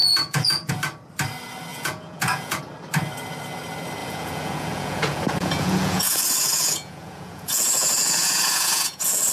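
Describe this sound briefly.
Wood lathe: a turning tool cutting into spinning wood, making a steady hissing scrape.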